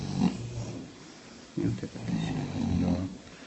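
A dog's low, drawn-out vocal sounds in two stretches: a short one near the start and a longer one from about one and a half seconds in.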